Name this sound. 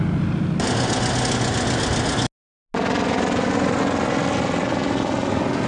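airplane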